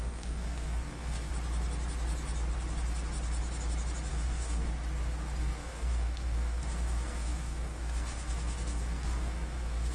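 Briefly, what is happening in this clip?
Scattered light clicks and taps of a computer mouse and keyboard during desktop 3D-modelling work.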